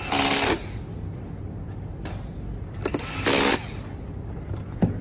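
Cordless electric screwdriver whirring in two short bursts, about three seconds apart, as it turns the screws on a projector's circuit board, with a few light clicks in between.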